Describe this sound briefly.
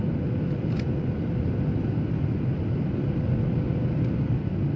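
Steady cabin drone of a jet airliner in flight on descent, engine and airflow noise heard from a window seat, with a faint steady hum running through it.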